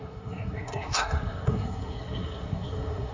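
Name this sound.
car starter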